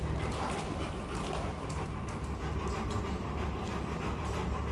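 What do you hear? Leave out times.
Rottweiler panting steadily.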